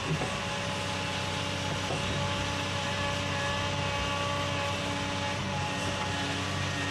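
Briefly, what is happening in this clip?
Doosan DX235LCR excavator working.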